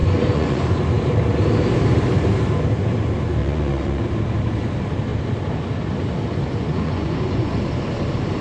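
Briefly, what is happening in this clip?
Cabin sound of a NABI 416.15 transit bus under way.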